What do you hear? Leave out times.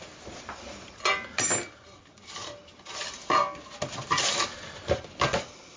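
Scattered metal clinks and clanks, a few of them briefly ringing, as a gallon can of carburetor cleaner and its metal lid are handled while an engine piston is set in to soak off its carbon.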